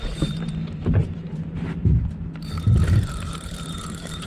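Fishing reel whirring mechanically, with three dull knocks about a second apart from handling on the boat.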